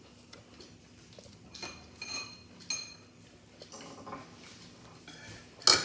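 Metal fork and spoon clinking against a ceramic plate while eating noodles: a few light ringing clinks, then a louder clatter about five and a half seconds in.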